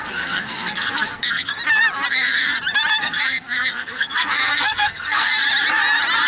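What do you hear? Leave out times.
A flock of pink-footed geese calling in flight overhead: a continuous chorus of overlapping high-pitched honks.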